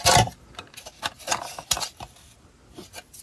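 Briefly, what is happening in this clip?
Plastic model car body being handled and turned over on a workbench: scattered light clicks and taps.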